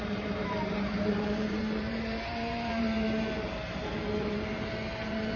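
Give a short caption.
Handheld immersion blender's motor running steadily, puréeing boiled split peas (dal) in a pot, its hum wavering slightly in pitch as the blade meets the food.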